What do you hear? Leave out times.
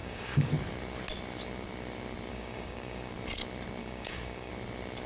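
Upholstery scissors cutting jute carpet padding: three sharp metallic clicks of the blades, with a brief rustle of the fibre pad and a couple of soft low thuds as it is handled.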